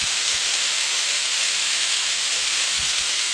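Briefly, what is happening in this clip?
Small waterfall splashing and trickling over rocks: a steady rushing hiss of falling water.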